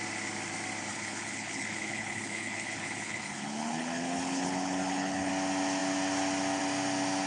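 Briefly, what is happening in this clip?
Small petrol engines of a ride-on mower and a towed paddock vacuum running steadily.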